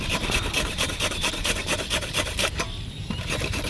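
Green mango being grated on a handheld stainless-steel box grater: a quick run of rasping strokes, with a short pause about three seconds in.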